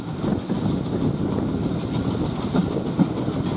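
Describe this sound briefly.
Steam-hauled passenger train behind a 0-6-0 saddle tank locomotive, heard from an open carriage window: a steady rumble of wheels on the rails.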